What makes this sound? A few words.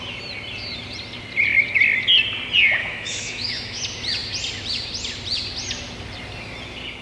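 birds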